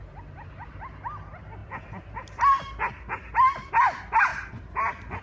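A small dog barking in a quick series of high, sharp barks, about two a second, with softer rising whines before them.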